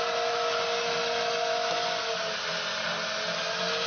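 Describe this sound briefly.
Drive of a 1:8 scale RC Caterpillar 390D excavator's tracked undercarriage running: a steady whine of small motors.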